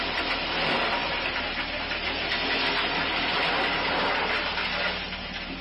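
Chaff cutter chopping fodder stalks for silage, a loud steady rush of cutting and blowing over the low hum of its motor. The chopping noise eases briefly about five seconds in, then comes back.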